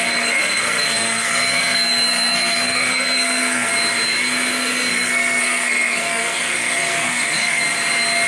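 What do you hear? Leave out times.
Shark Rocket stick vacuum with a self-cleaning brushroll running steadily on carpet: a high motor whine over the rush of suction.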